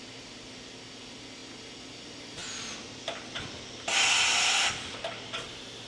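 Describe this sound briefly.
Automatic tool change on a Hardinge VMC 1500 XP3E vertical machining center: a few sharp mechanical clicks and clunks.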